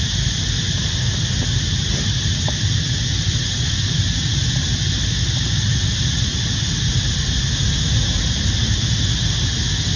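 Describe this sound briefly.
A steady, high-pitched insect chorus that does not change, with a low rumble underneath.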